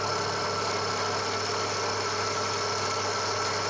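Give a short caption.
Milling machine spindle running a freshly resharpened four-flute carbide end mill through a cut in hard steel: a steady machining whine with a low hum and a higher singing tone.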